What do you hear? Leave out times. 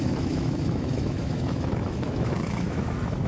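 Dirt bike engine running hard and steady as the bike rides along.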